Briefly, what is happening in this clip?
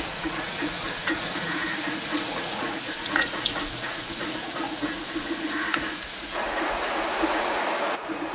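Batter-coated bhetki fillets deep-frying in hot oil in a steel kadai, giving a steady, dense sizzle that shifts in level a couple of times.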